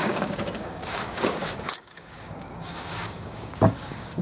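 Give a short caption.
Walk-behind lawn mower being rolled out of a shed.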